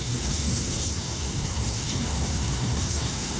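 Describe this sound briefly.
Compressed-air paint spray gun hissing as it lays down a coat of sealer. It stops for several short pauses.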